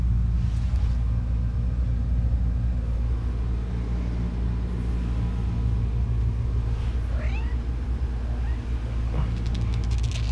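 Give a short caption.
Young kittens mewing a few times.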